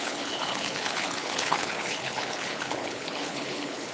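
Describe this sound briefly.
Black spatula stirring thick, soupy rice-and-lentil bisi bele bath in a pressure cooker pot.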